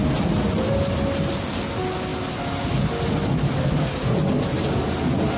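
Heavy rain pouring down, a dense steady hiss, with low rumbling swells rising and falling under it. A few faint held notes sound over the rain.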